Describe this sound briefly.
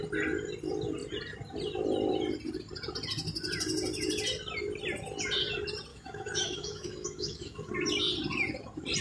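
Several birds chirping and tweeting in short, quick calls.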